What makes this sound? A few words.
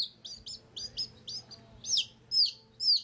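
chick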